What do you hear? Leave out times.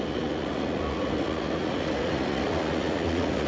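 Fukui Railway Mo 800 series electric tram approaching along the street track, growing louder as it passes close and pulls up at the platform. A thin, steady high whine runs through its loudest stretch.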